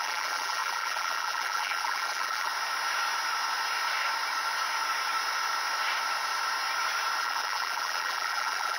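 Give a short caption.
Hot air gun running steadily, a whirring fan with an even hiss of air, heating a BGA graphics chip to reflow its solder joints.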